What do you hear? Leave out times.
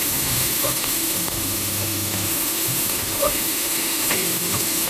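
Onions and garlic sizzling in hot oil in an enamelled cast-iron pot, sautéing until fragrant and lightly browned as the base of a stew. They are stirred and scraped with a wooden spoon, with a few light clicks of the spoon against the pot.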